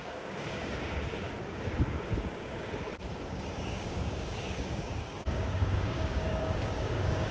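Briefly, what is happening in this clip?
Jet airliner engines on the runway.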